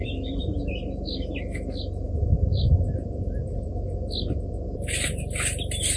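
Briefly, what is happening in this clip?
Birds chirping in short calls.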